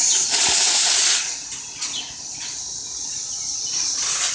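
Aluminium foil crinkling and rustling as the cover is pulled off a foil pan of ribs, then a faint steady high hiss.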